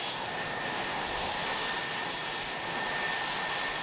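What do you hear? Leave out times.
Jet turbine whine and rushing hiss from F-22 Raptor fighters on the flight line, with a steady high whistle throughout.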